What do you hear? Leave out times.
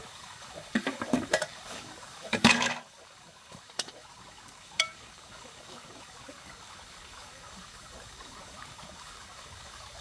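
A blackened metal cooking pot clanks and knocks as it is lifted off the fire grate and set down.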